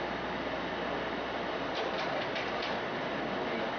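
Changing the projected slide during a lecture: a quick run of about five light clicks about two seconds in, over steady room and projector hiss.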